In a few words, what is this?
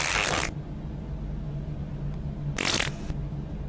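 fart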